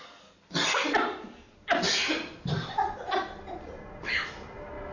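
People coughing in a run of short bursts, about six in all, the loudest near one and two seconds in, choking on a foul stink from a fart-smell spray.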